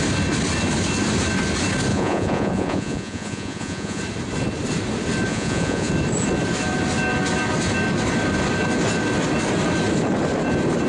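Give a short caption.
Cars of a manifest freight train rolling past, their wheels rumbling steadily on the rails, with a thin steady high ringing tone above the rumble.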